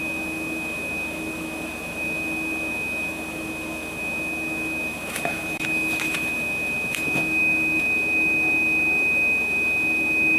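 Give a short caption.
A steady, high, single test tone of around 3,000 hertz from a phone played through a small speaker.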